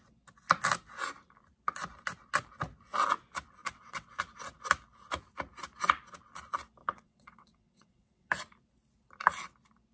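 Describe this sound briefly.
Chef's knife chopping garlic cloves on a wooden cutting board: a long run of sharp knocks of the blade against the board.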